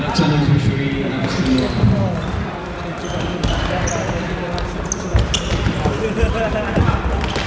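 Futsal ball kicked and struck on a sports-hall floor, a few sharp thuds in the second half, among players' shouts and voices echoing around the hall.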